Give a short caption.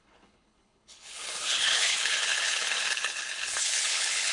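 Plastic food packaging crinkling and rustling as packs are handled, over a low hum.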